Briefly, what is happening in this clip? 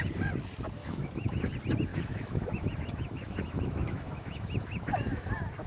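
Mute swan cygnets peeping.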